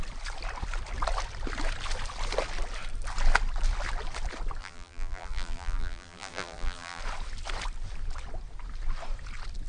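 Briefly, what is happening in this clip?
Water splashing irregularly as a large hooked trout thrashes at the surface and in a landing net, with a steady low rumble underneath.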